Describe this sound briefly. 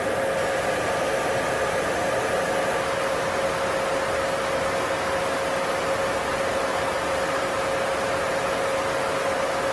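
Steady cabin noise inside a B-52H Stratofortress in flight: the constant rush of its eight TF33 turbofan engines and airflow, with a faint steady hum.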